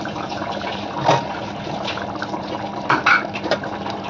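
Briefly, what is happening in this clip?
Thick tomato chutney bubbling and spluttering in an open aluminium pressure cooker as it reduces, most of its water cooked off, with a steady simmering hiss and a few loud bubble pops.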